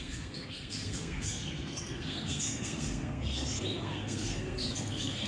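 Small pet birds in an aviary chirping, short high calls scattered throughout, over a faint low steady hum.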